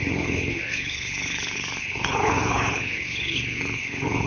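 Tabby cat purring quietly while its head and chin are scratched, the low purr swelling louder about every two seconds.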